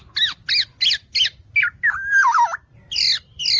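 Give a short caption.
Black-naped oriole calling noisily: a fast, unbroken chatter of short high notes.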